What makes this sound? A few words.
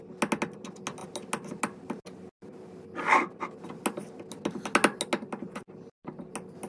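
spoon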